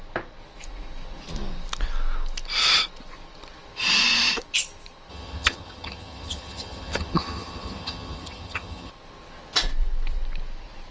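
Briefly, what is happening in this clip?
Handling noise of a disassembled kitchen faucet: scattered clicks and taps of its hard plastic valve body and parts being turned over in the hands.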